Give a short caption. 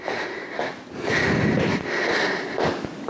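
A woman breathing in and out from the exertion of side-stepping, with a few soft footfalls of trainers on the floor.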